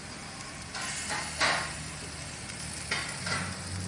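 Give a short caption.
Marrow bones sizzling and spitting as they cook over charcoal and in a cast-iron skillet, in short clips that break off abruptly.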